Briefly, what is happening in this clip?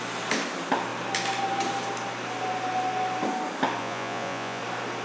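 Electric massage chair running: a steady motor hum with a whining tone at times, broken a few times by short knocks from the mechanism, the hum cutting out briefly just before some of them.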